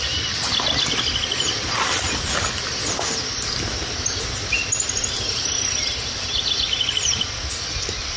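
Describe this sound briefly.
Several wild birds chirping and singing over a steady background hiss, with short calls and quick trills scattered throughout.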